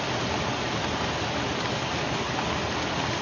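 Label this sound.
rain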